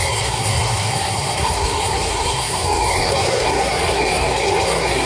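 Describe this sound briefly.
Portable electric tyre inflator running steadily, its small compressor pumping air into a car tyre that had gone flat.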